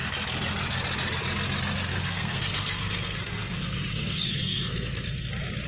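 Steady rumble of road traffic, engines running by the roadside, with a short high-pitched tone about four seconds in.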